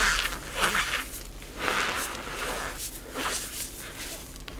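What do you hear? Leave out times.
Hands slowly squeezing and crushing cornstarch-topped gym chalk: a run of squeaky, crackling crunches as the packed powder compacts.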